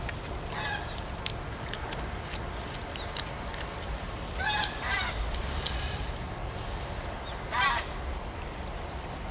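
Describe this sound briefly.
A raccoon dog chews on a scrap of food, making scattered soft clicks.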